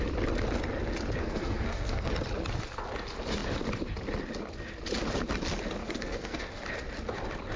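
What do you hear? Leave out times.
Mountain bike riding down a rough dirt trail: a constant rattle and clatter from the bike over the bumpy ground, with a low rumble of wind on the camera microphone.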